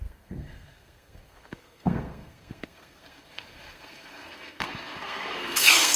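Wind thumping on the microphone a few times, then a rush of noise that swells from about four and a half seconds in and is loudest near the end as a bike ridden on its back wheel passes close by.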